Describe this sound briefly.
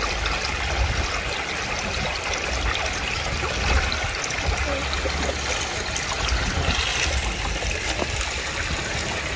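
Shallow, muddy rainwater running and trickling steadily down a concrete drainage channel.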